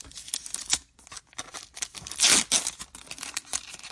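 Foil wrapper of a 2022 Bowman Platinum baseball card pack being torn open by hand, crinkling and crackling, with one loud rip about two seconds in.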